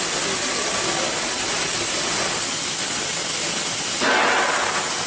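Steady, even background hiss, a little brighter from about four seconds in.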